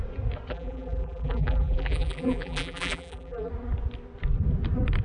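Honey bees buzzing over an open hive, with plastic wrap crinkling in short bursts as the wrapper is peeled back from a pollen patty on the top bars; the crinkling is loudest about two and a half seconds in and again near the end.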